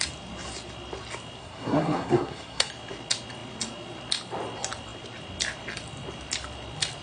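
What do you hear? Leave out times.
Eating sounds: wooden chopsticks clicking and tapping against a bowl, with chewing and biting of braised fish and rice, many short sharp clicks at uneven intervals.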